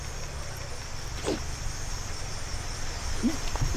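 Steady high-pitched insect chirring over a low rumble, with a short sliding cry about one and a half seconds in and a brief voice-like call near the end.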